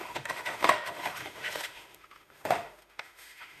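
Clear plastic blister pack of a large craft paper punch being handled and opened: a run of plastic crackles and clicks, then one sharp click a little under three seconds in.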